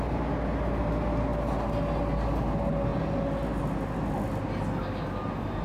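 Train carriage running along an elevated track, heard from inside through the window glass: a steady rumble with a faint whine that falls slightly in pitch.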